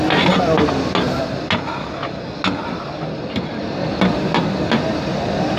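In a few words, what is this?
ladle on griddle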